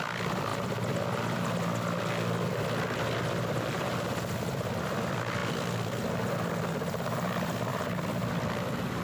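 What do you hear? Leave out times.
Mil Mi-17 transport helicopter on the ground just after landing.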